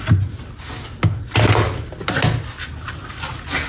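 A few knocks and clunks as an electric kettle is handled, the loudest about one and a half seconds in, then hot water poured from the kettle into an instant noodle cup.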